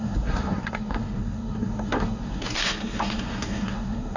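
Small plastic sachets of diamond-painting drills being handled and laid flat on a board: scattered soft crinkles and clicks of the plastic and the resin beads inside, over a faint steady hum.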